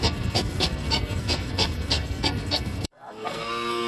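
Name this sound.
hedgehog, cow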